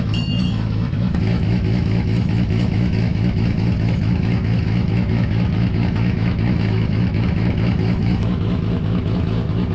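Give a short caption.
Pro drift car's engine idling steadily as it warms up after starting.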